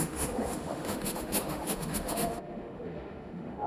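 Pencil writing on paper in a quick run of scratchy strokes, stopping abruptly about two and a half seconds in.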